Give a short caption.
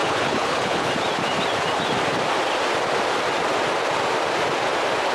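Steady rushing outdoor noise like running water, even throughout.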